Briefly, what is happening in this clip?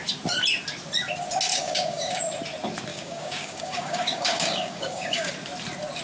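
Rainbow lorikeet scuffling and flapping on a cage floor while playing with a plastic toothbrush: irregular sharp knocks, clatters and scrapes of the brush and the bird's feet and wings against the floor, with feather rustling.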